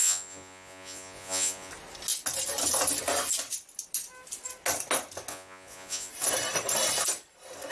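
Homemade slide hammer (steel threaded rod, hammer head and Vise-Grip locking pliers) clinking and clanking as it is handled and shifted on a wooden workbench: a series of sharp, irregular metal-on-metal and metal-on-wood knocks.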